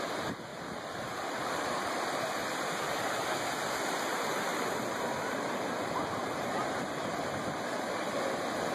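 Ocean surf breaking and washing in around the shallows: a steady rush of noise that dips briefly about half a second in.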